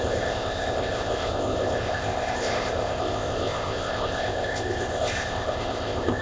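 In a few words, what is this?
belt sander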